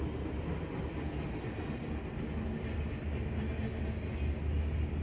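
Ohio Central freight train rolling past, a steady low rumble of its cars on the rails.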